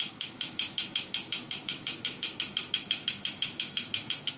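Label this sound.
sifter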